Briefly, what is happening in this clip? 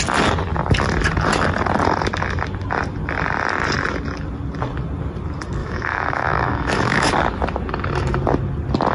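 Rubber soles of Nike Air Force 1 sneakers stepping and grinding on mashed bananas and peels over concrete.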